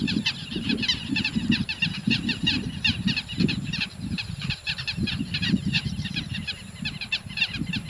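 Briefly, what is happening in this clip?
A dense chorus of many birds calling over one another, with rapid, shrill, repeated notes throughout and a low, uneven rumble underneath.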